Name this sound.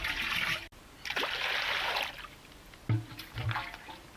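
water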